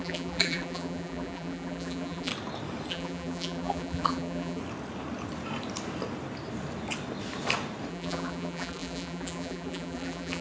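Close-miked chewing of a fried pakoda: soft, quiet mouth sounds with scattered small wet clicks, a few sharper.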